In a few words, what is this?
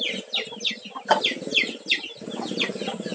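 chicken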